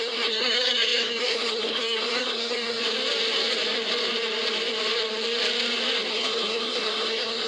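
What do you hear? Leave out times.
A swarm of honeybees flying around their hive, a continuous dense buzz with a slightly wavering pitch.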